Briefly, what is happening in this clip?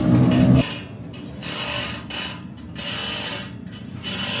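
Electric impact wrench tightening bolts into a steel scale frame.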